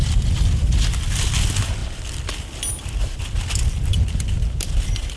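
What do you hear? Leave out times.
Steel 220 Conibear body-grip trap and its chain clinking and rattling as they are handled, with scattered sharp metal clicks over a low rumble. The trap is being fought with and will not cooperate.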